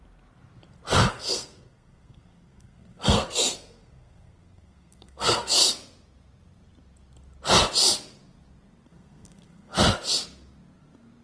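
Sharp breaths blown into a handheld microphone: six forceful puffs of breath noise about two seconds apart, each a quick double puff.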